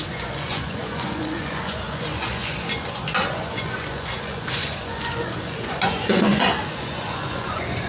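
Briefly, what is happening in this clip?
A dosa frying on a flat pan with a low, steady sizzle. A metal spatula scrapes and knocks against the pan several times as the crisp dosa is loosened and rolled.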